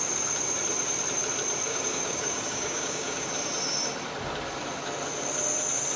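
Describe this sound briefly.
FEMCO HL-35 slant-bed CNC lathe turning a nylon part dry, the tool cutting radiuses.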